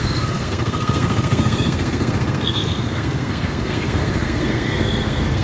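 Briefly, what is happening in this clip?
Motorcycles and other light road traffic crossing with their engines running, a steady traffic noise.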